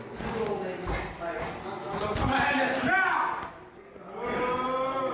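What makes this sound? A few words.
wrestling ring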